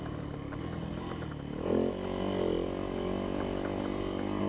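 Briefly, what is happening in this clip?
Yamaha YZ dirt bike engine being ridden hard, its pitch rising and falling over and over as the throttle opens and closes.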